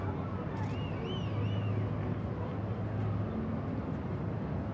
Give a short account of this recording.
recorded on a hill. many sounds carried over water from the other riverbank. fans of a visiting soccer team singing and cheering in a restaurant a few hundred meters away. boats cruising the river. sightseeing helicopter buzzing over city.